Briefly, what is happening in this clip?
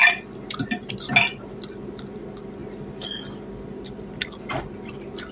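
A person chewing food, with a handful of short sharp clicks and scrapes from a knife and fork working on a plate, over a faint steady room hum.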